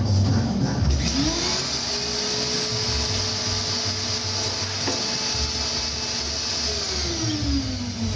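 A vacuum motor switches on and spins up about a second in. It runs with a steady whine and hiss while the ink is pulled, then winds down near the end. It is typical of the suction that holds the paper flat on a screen printing table.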